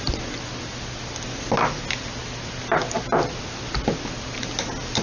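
A few faint clicks and taps of small plastic model parts and a screwdriver being handled on a work mat, the three loudest about two, three and three and a half seconds in.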